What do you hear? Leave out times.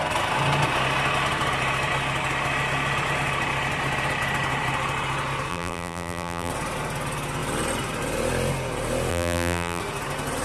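Vintage Ski-Doo snowmobile's two-stroke engine running at a steady speed under way.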